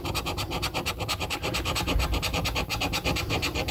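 A coin scratching the coating off a lottery scratch card in rapid, even back-and-forth strokes, several a second.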